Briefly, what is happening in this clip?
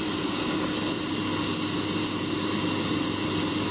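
Hot-air coffee roaster running: its fan blows a steady rush of air with a constant hum underneath, while green Yellow Caturra beans are tossed around in the glass roasting chamber early in the roast.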